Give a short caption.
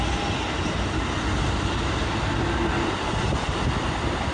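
Keikyu 2100-series eight-car electric train running past close by: a steady rumble of wheels on rail.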